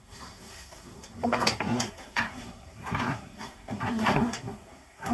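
A screw being turned into the mower handle's plastic housing: a series of about six short creaks and scrapes of uneven length. One of the screws feels like it's not going to get tight in the plastic.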